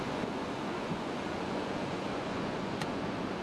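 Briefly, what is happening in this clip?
Niagara Falls pouring over its crest.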